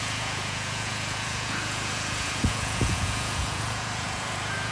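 Steady low outdoor rumble, with one sharp knock about two and a half seconds in and a couple of fainter knocks just after, as the phone is moved.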